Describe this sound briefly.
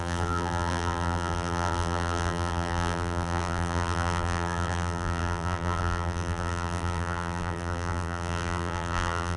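Caterpillar 320B hydraulic excavator working, its diesel engine running steadily with a low drone as it digs.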